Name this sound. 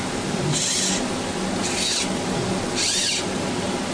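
robot servo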